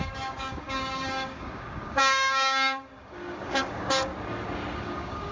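Trucks in a passing convoy sounding their horns over the rumble of their engines: a few short toots, then one loud horn blast lasting under a second, then two more short blasts.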